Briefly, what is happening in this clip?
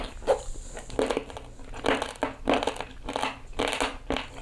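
Close-miked chewing and mouth sounds of someone eating a shredded-potato pancake: wet smacks and crisp clicks in quick succession.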